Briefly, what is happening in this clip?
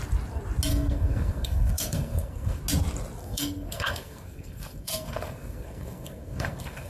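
Stainless steel tongs tossing spaghetti in a glass mixing bowl.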